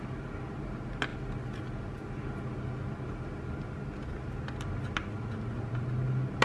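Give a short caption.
Art-supply packaging handled by hand: scattered sharp clicks and taps of a plastic pen case and a cardboard-sleeved pencil tin.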